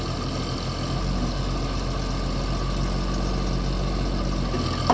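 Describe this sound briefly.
Compact loader backhoe's engine running steadily at idle while its hydraulics work the loader and backhoe.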